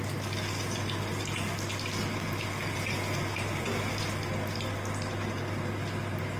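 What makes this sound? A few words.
frying oil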